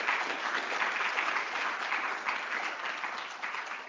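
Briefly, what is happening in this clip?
Audience applauding.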